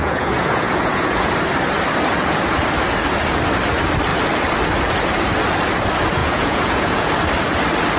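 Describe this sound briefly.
Creek water rushing over rocks and down a small cascade.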